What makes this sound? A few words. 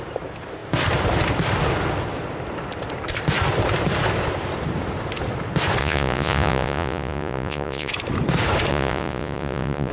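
fireworks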